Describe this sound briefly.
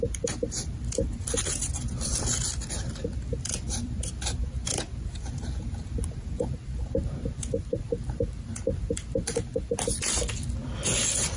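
Small scissors snipping through folded printer paper in a series of short cuts, with runs of quick small clicks and paper rustling.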